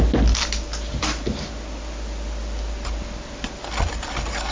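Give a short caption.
Plastic instant-coffee stick packet crinkled and torn, with scattered sharp clicks and taps as the coffee powder is shaken out over powdered sugar in a glass bowl.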